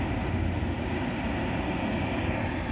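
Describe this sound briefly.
Gas welding torch flame running with a steady hiss while welding a borewell drilling machine adapter.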